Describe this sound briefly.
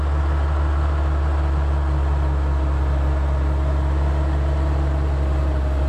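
Fendt Favorit 818 tractor's six-cylinder diesel engine running steadily under load while pulling a seed drill across the field.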